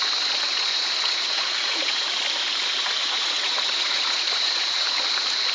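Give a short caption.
A small stream of running water, flowing steadily, with a steady high-pitched note over it.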